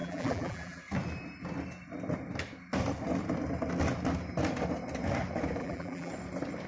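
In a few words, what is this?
refuse truck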